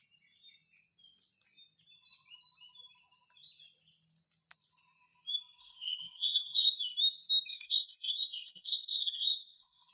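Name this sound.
bird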